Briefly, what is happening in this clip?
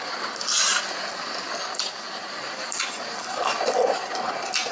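Close-up eating sounds: a person slurping and chewing instant noodles.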